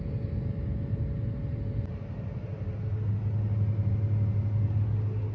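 Steady low drone of harvest machinery running, the engine of a John Deere 9670 STS combine working soybeans, heard alongside the machine and then from inside its cab after a cut about two seconds in.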